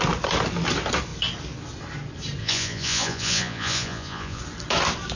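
A handheld spray bottle spritzing a fine mist onto the face in several short hisses: a few at the start, a cluster about three to four seconds in, and one more near the end.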